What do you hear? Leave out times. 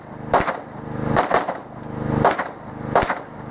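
Rapid pistol fire during an IPSC stage run.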